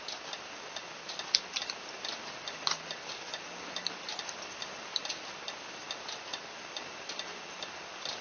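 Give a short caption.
Scissors cutting thin aluminium drinks-can sheet: faint, scattered snips and clicks, with a handful of sharper ones spread through, over near-silent room tone and a faint steady high-pitched whine.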